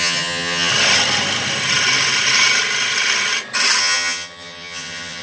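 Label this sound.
wood lathe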